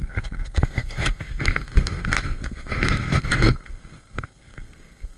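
Close handling noise: a gloved hand rubbing, scraping and tapping on or next to an action camera, dense for about four seconds, then only a few faint clicks.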